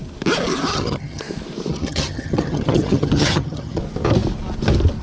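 Irregular knocks, taps and rustling as fishing gear, a landing net among it, is handled in an inflatable boat.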